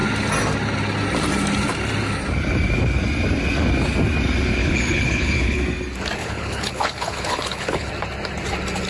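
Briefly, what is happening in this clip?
Telehandler's diesel engine running steadily as it works, with scattered knocks and clatter.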